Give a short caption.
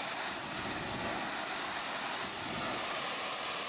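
Crude oil escaping as gas under pressure from a ruptured oil pipeline: a loud, steady hiss of the jetting leak.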